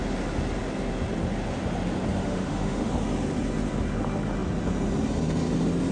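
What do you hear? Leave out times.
Land Rover Discovery 4x4 engine running as it drives through a shallow river ford, with water splashing and rushing around the wheels.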